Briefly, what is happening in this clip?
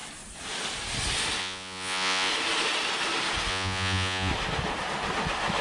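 Water spraying from a hose spray nozzle against the underside of a car's hood and over the engine bay.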